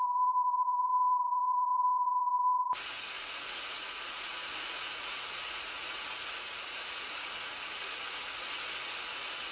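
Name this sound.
test tone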